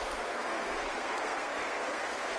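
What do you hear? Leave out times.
Steady rushing of a river's flowing water.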